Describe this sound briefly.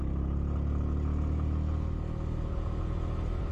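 Motor vehicle driving on the road: a steady engine sound with road noise, the engine note shifting several times as it speeds up and eases off.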